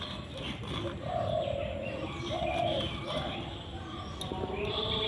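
A dove cooing, a few short low coos about a second in, with small birds chirping.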